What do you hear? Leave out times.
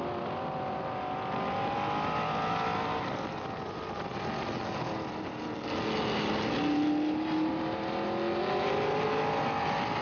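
A 1966 Corvette race car's V8 engine at racing speed, heard from the cockpit.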